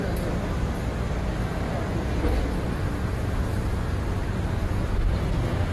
Shuangxi, New Taipei City - Small towns
A group of the old man sitting in the intersection chat, Sony PCM D50 + Soundman OKM II